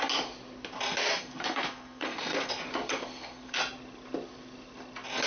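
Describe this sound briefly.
The thin steel lid of a Russian ammunition spam can being punched and cut open with the can's supplied metal opening tool.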